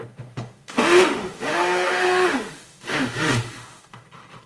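Hand-held stick blender pulsed three times in a cup of coloured soap batter, its motor whirring up and winding down with each burst as the colour is blended in.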